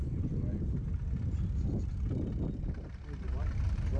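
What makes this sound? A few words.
rumble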